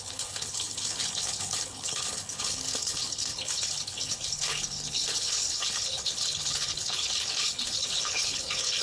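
Cooking oil poured in a thin stream into a hot aluminium pressure cooker, sizzling with a steady fine crackle as it spreads over the pan.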